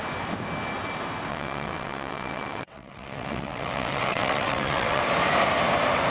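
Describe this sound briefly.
Diesel lorries running and driving past at close range, a dense steady noise of engines and tyres.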